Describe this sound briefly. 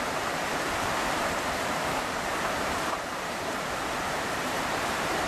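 Heavy rain on a corrugated metal roof and gutter, a steady hiss.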